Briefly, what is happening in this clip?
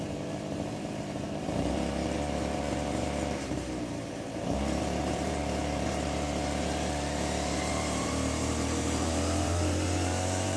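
Maruyama MB3030 backpack brush cutter's 30 cc two-stroke engine running smoothly.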